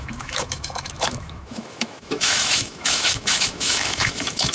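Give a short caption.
Hands squishing, folding and squeezing slime in a bowl, making sharp wet pops and clicks.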